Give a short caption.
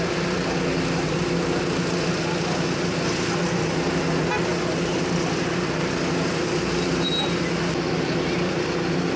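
Fire engine idling, a steady low hum of even pitch.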